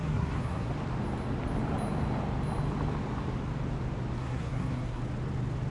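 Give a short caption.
City street traffic: a steady low hum under continuous road noise.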